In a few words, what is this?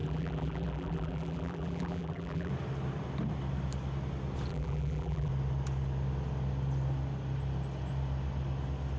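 boat motor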